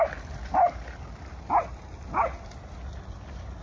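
A dog barking four times in the first two and a half seconds, with the later barks fainter.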